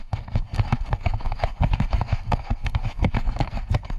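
Running footsteps through grass and undergrowth, heard close on a chest-mounted camera that jolts with every stride, giving a fast, uneven string of thuds and knocks.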